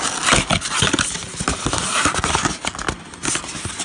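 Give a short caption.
A cardboard trading-card blaster box being torn open and the plastic-wrapped card packs inside handled.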